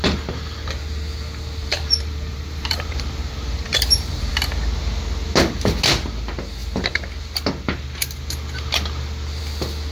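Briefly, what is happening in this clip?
Scattered sharp metal clicks and clunks from a 1967 Oldsmobile Rochester Quadrajet four-barrel carburetor as it is handled, turned over and set down on a concrete floor, over a steady low hum.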